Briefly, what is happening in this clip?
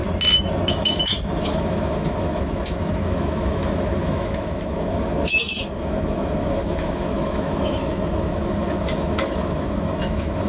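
Steady rushing drone of a forge running.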